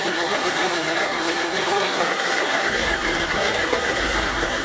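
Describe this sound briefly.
Electric blower motor set on a live-steam locomotive's chimney, running with a steady whine to draw the fire while steam is raised.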